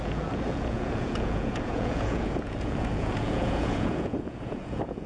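Wind buffeting the microphone aboard a moving boat, over a steady rush of engine and water noise. It eases a little near the end.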